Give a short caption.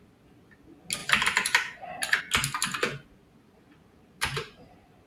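Computer keyboard typing: two runs of quick keystrokes.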